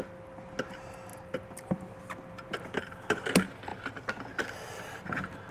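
Irregular light clicks and knocks of cable connectors and plastic against a boat's dash console as cables are pushed and tucked through a mounting hole by hand, the loudest knock about three seconds in.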